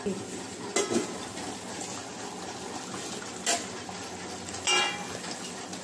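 Steel lid knocking and clinking against a steel pot as it is taken off and set aside: a few sharp metallic knocks, the last one ringing briefly. Under it, the steady sound of fish curry simmering on a gas stove.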